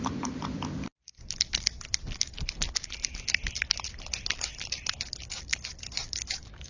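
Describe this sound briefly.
Rabbit biting and chewing a crisp green apple close to the microphone: a quick, irregular stream of sharp crunching clicks.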